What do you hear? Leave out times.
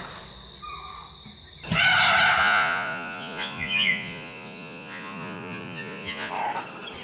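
Asian elephants trumpeting.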